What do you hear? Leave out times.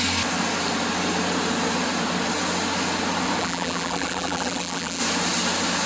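Steady drone of a Megabus coach, engine and ventilation running together, heard from inside the cabin.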